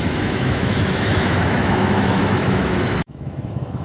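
Steady roar of road traffic beneath a flyover, cut off suddenly about three seconds in, with quieter street sound after it.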